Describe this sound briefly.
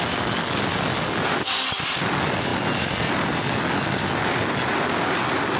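A power tool running steadily under load.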